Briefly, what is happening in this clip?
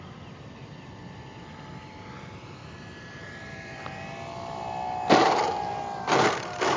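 Electric RC airplane landing: its electric motor whines faintly as it comes in.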